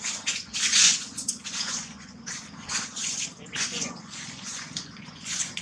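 Irregular soft crackles and clicks from long-tailed macaques shifting and feeding on dry leaf litter, a little louder about a second in and again near the end.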